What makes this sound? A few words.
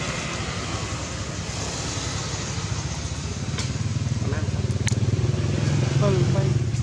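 vehicle engine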